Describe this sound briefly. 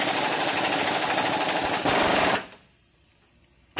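Impact wrench hammering on a 21 mm socket through long extensions, spinning out a long front-bumper mounting bolt.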